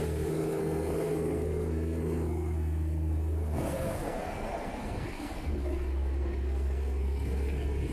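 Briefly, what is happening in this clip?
Road traffic in heavy rain, with a deep engine rumble that comes and goes. Cars drive through standing water on the wet road, tyres hissing and throwing up spray.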